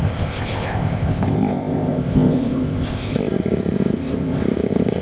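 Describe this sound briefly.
Motor scooter engine running steadily as it rides through floodwater, its pitch lifting a little now and then, over a steady wash of splashing water and rain.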